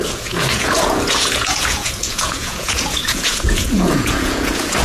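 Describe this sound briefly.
Magnet-fishing rope being hauled up hand over hand.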